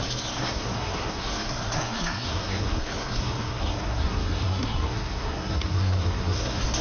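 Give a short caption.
A small schnauzer and a chihuahua running and playing in wet grass: scattered short ticks and rustling.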